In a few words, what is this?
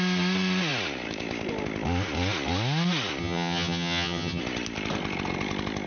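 chainsaw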